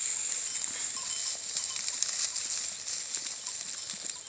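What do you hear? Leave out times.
Sheep grazing close by: many small crunching and tearing clicks as they crop dry stubble and step through straw, over a steady high-pitched hiss.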